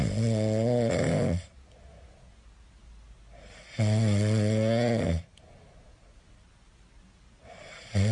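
A cat snoring in its sleep: a loud, buzzing snore about every four seconds, each lasting about a second and a half, with quieter breathing between.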